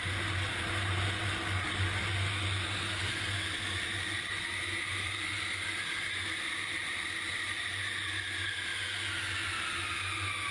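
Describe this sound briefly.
Large airliner flying low over the runway with its main landing gear down: a loud, steady rush of airflow and jet engine noise.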